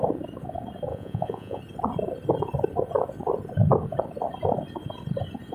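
Noise of a moving car picked up by a dashcam microphone: an irregular, bubbling rumble that runs on without a steady tone.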